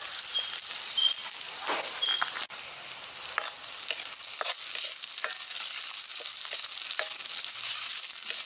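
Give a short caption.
Sliced onions and curry leaves sizzling in hot oil in an aluminium wok.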